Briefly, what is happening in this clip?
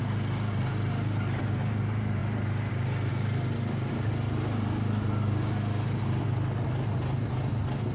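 Small gasoline engine of an Autopia ride car running steadily as the car drives along, heard up close from a mount on the car, as an even, unbroken drone.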